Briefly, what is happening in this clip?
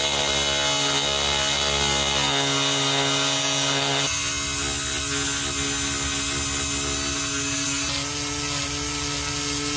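Electric rotary tool with a small sanding drum running as it sands the worn leather edge of a handbag, a steady whine made of many tones.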